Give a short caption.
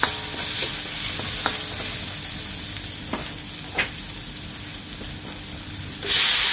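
Oil sizzling in a wok as minced aromatics are stir-fried.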